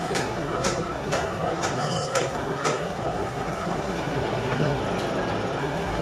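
Gear hobbing machine running, its hob cutting helical teeth into a gear blank: a steady mechanical clatter, with sharp ticks about twice a second during the first half.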